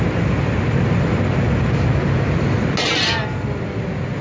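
Steady low rumble of commercial kitchen ventilation and range, with one brief, loud burst of noise about three seconds in.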